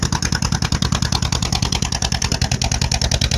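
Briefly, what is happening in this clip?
Motorboat engine running steadily at cruising speed with a rapid, even pulse.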